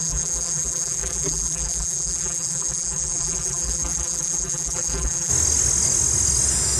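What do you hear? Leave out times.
Crickets chirping and trilling in summer vegetation.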